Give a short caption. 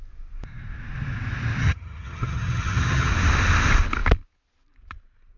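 Wind rushing over a body-worn camera's microphone during a BASE-jump freefall.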